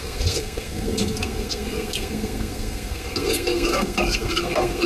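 A metal spoon stirring in a stainless steel saucepan, clinking lightly against the pot now and then, with the clinks coming more often near the end. A faint steady hum runs underneath.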